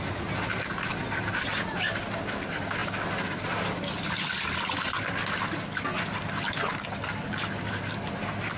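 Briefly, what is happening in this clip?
Hands rubbing salt into a whole wet fish in a plastic basin.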